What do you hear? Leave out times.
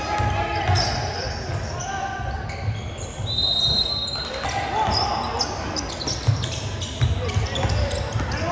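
A high school basketball game in a gym: the ball bounces on the hardwood while the crowd talks in a large echoing hall.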